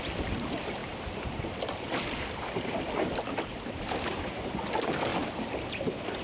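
Choppy water slapping against the hull of a small drifting boat, with wind on the microphone and a few light knocks scattered through.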